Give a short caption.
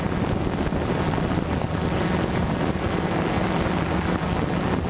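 Quadcopter drone's motors and propellers buzzing steadily as it hovers, heard through its onboard camera's microphone.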